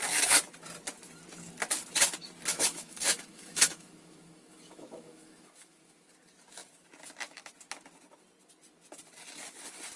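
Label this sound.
plastic bag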